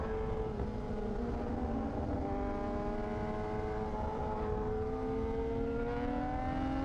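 Inline-four superbike engine at a steady cruise, its revs creeping slowly upward over the last few seconds, under heavy wind rush on the microphone.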